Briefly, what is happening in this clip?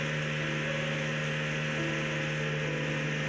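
A small river boat's engine running steadily at cruising speed, one even low note with its overtones, over the rush of water along the hull.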